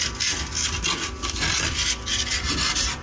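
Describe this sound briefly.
Polystyrene foam (thermocol) and a wooden box lid rubbing and scraping as the lid is fitted onto a foam-lined box.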